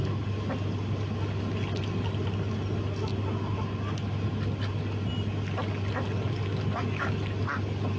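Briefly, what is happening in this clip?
Domestic ducks feeding from a tarp.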